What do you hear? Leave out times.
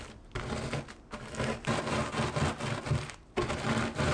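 Digestive biscuits crushed inside a plastic bag with a rolling pin.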